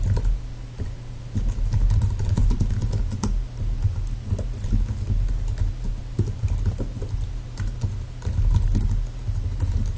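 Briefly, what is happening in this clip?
Typing on a computer keyboard: a faint, irregular run of key clicks as code is entered, over a steady low hum.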